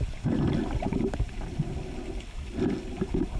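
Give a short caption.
Underwater camera sound.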